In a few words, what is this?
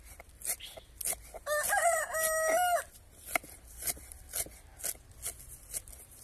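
rooster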